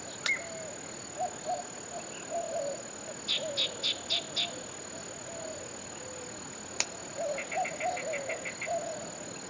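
Riverbank ambience: insects with a steady high-pitched tone, and birds calling throughout, with a quick series of five chirps about a third of the way in and a rapid run of about ten notes past the middle. Two sharp clicks, one just after the start and a louder one past the middle.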